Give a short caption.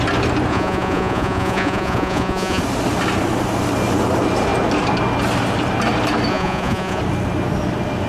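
Construction site noise: machinery running with a steady drone, with scattered metal clanks and knocks.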